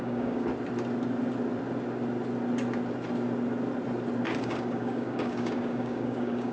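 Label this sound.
laptop bezel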